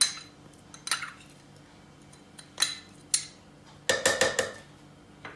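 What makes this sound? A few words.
spoon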